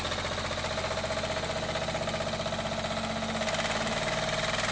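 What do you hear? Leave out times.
Single-cylinder engine of a patpat walking tractor running steadily with a chugging, knocking beat.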